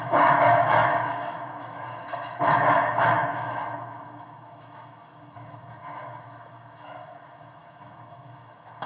Gdańsk, Poland - Most / Bridge / kontaktowe /contact mics
Most mikrofony kontaktowe, contact mics, rec. Rafał Kołacki